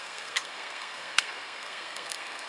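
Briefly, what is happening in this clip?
A bun frying in butter in a small iron frying pan over a gas camping stove: a steady sizzling hiss.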